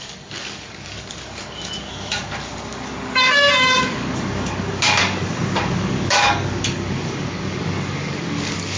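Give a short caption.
Stiff brown kraft paper and cardboard packing being handled and pulled off a sewing machine table: crinkling and rustling with sharp knocks of cardboard.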